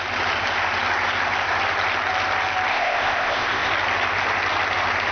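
Audience applauding steadily, swelling up right at the start and holding at a constant level.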